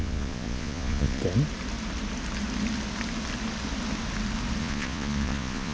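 Steady rain falling, an even hiss, with a low rumble underneath.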